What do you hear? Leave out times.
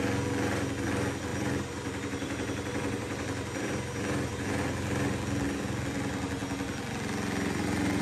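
Italia 300-watt electric hand mixer running steadily, its beaters whipping chilled Tropolite whipped cream in a plastic bowl until it is stiff.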